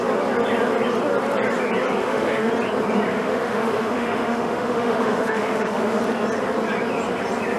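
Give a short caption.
Honeybees massed at a wooden hive entrance, buzzing as a dense, steady hum.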